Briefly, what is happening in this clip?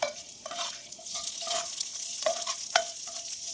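Sliced onions sizzling in hot oil in a cast-iron pot.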